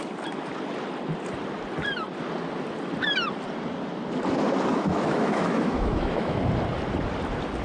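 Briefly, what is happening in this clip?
Fast river water rushing and churning around a canoe running a wave train of whitewater, a steady loud wash.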